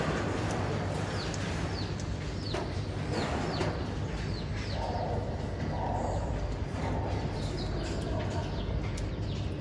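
Short, high, falling chirps from a small animal, repeated about every half second, over a steady low hum.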